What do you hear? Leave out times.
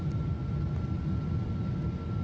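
Steady low roar of engines and rushing air heard inside a Boeing 777-200's cabin, with a thin steady high tone over it; the right engine has failed and its cowling has torn away.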